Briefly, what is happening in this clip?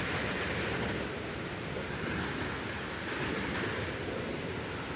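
Rushing water of a waterfall in heavy, muddy flow and the stream below it.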